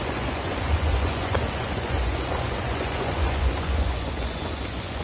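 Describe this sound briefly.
Small open wood fire under a pot of boiling arrowroot: a steady hissing with an occasional sharp crackle from the burning wood.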